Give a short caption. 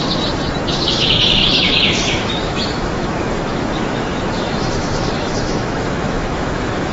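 Wind rushing steadily through a grain field.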